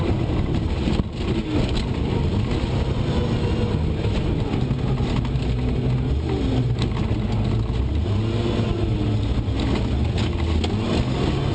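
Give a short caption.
Steyr-Puch Pinzgauer engine and drivetrain running hard over a rough gravel rally stage, heard from inside the cab; the engine note rises and falls as the truck speeds up and slows.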